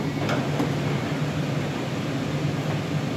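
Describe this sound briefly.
Horizon BQ-470 EVA hotmelt perfect binder running: a steady mechanical hum with occasional light clicks.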